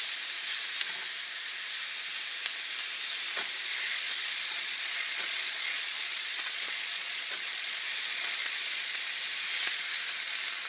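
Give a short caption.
Pork chops sizzling in a cast-iron grill pan: a steady frying hiss that swells a couple of times, with a few sharp clicks of a metal meat fork against the pan as the chops are turned.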